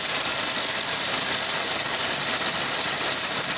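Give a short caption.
Bharat round baler running off a tractor's PTO shaft, its roller chains and sprockets clattering over the tractor's engine in a steady mechanical din.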